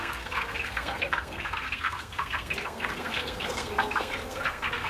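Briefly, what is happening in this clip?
Cauliflower pieces coated in gobi 65 batter deep-frying in a large kadai of hot oil: a dense, steady sizzle and crackle as fresh handfuls are dropped in.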